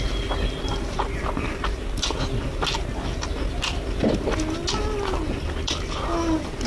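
Close-up eating sounds from mixing rice and fish curry by hand on a steel plate and chewing: sharp, wet clicks and smacks about once a second. A few faint, short rising-and-falling calls sound in the background.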